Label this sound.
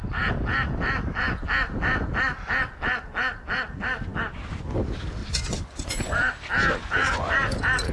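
duck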